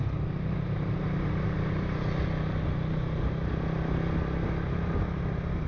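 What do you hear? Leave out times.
Motorcycle engine running steadily under way, with road and wind noise.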